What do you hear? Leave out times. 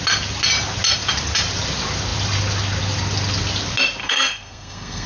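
Metal spatula stirring and tapping ground sausage and onions frying in a pan on a gas grill.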